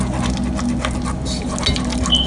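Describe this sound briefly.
Stirring utensil scraping and clicking against a nonstick pot as a thick roux of butter, flour and milk is worked.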